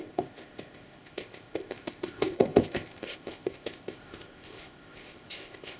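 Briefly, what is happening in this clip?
Paintbrush dabbing and brushing tea stain onto a stretched canvas.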